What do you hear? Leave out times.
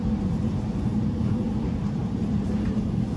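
Inside an Alstom R151 metro train running along the line.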